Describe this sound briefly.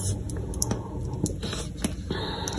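A thin plastic water bottle being handled: its cap twisted off and the plastic crackling, with scattered small clicks and taps.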